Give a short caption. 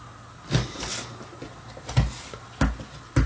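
Jigsaw puzzle pieces being handled and set down on a tabletop: a handful of faint, irregularly spaced clicks and taps with light rustling between them.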